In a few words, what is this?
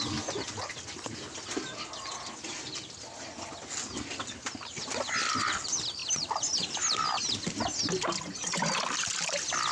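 pouring water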